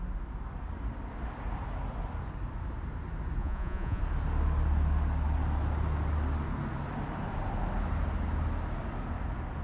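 A motor vehicle running close by, its engine rumble and road noise swelling to a peak about halfway through and easing off, then cut off suddenly near the end.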